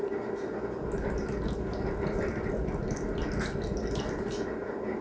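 Plexiglass hookah's water base bubbling steadily as smoke is drawn through the hose.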